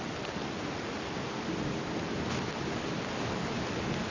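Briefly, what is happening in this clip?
Heavy rain falling steadily on pavement.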